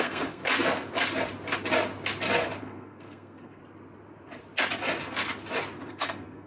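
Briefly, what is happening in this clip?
A cat digging in a litter box, its paws raking and scraping the litter in several bursts of quick scratches with short pauses between them.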